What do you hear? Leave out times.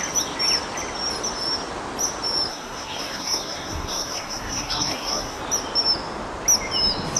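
Male common kingfisher giving its alarm.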